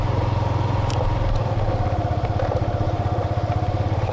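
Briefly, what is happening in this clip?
Motorcycle engine running at low road speed, its note drifting up and down slightly, with a steady low rumble of wind on the microphone.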